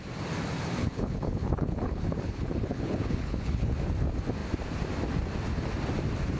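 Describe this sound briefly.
Strong thunderstorm wind gusting and buffeting the microphone with a heavy low rumble, over the steady hiss of heavy rain.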